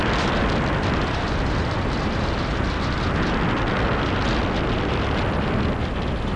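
Steady, loud wind rush buffeting a microphone mounted outside a Cessna 172M in flight, mixed with the plane's engine and propeller. It cuts off suddenly near the end.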